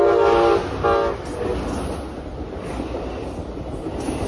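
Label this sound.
passenger train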